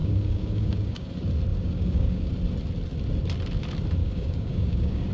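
Heavy rain falling on a moving car's roof and windshield, heard from inside the cabin over the steady low running of the engine and the tyres on the wet road, with a few sharp ticks.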